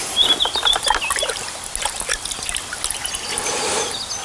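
Water poured from a plastic container into a plastic bucket, trickling and splashing faintly, to soak bread for groundbait.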